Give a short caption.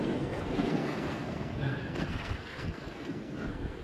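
Sea surf washing and foaming over rocks, with wind buffeting the microphone.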